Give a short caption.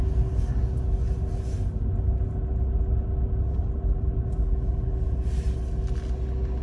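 A car driving slowly through town, heard from inside the cabin.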